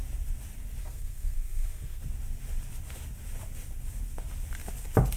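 Cotton kitchen towel being folded and handled on a countertop: soft fabric rustling and light pats, with one sharper click about five seconds in.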